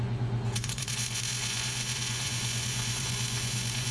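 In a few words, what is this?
welder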